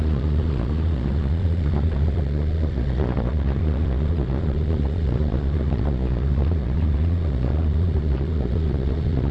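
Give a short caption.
Harley-Davidson Road King's V-twin engine running steadily at highway cruising speed, with a deep, even hum. Wind rushes over the microphone on top of it.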